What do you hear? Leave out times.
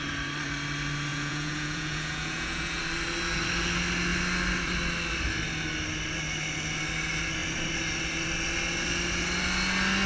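Sport motorcycle's engine heard from the saddle, its note rising and falling as the throttle opens and closes, over a steady rush of wind.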